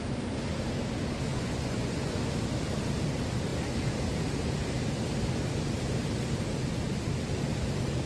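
Waterfall in flood: a steady rush of heavy falling water.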